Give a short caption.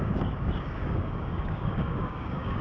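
Vehicle horn beeping in traffic.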